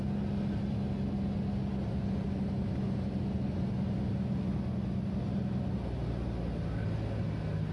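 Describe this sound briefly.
Cabin drone of a high-wing light aircraft's piston engine and propeller during approach and landing, loud and continuous.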